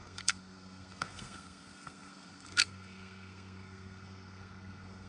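A steady low hum runs throughout, with a few sharp clicks from a spinning reel being handled during a cast, the loudest a little under three seconds in.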